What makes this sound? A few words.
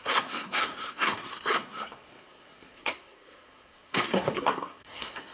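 hand saw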